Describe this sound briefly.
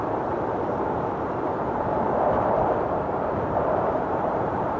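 Steady rushing noise with no tones or distinct hits, even in level throughout.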